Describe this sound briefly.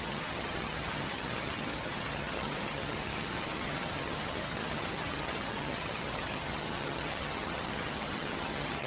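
Steady loud wind rush on the microphone of a motorcycle riding at speed.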